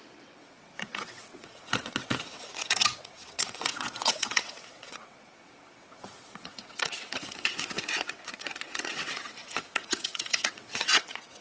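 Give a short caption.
Small cardboard toy box being handled and opened by hand: irregular crackles and rustles of the packaging as the figures are worked out of the insert, with a couple of short quiet pauses.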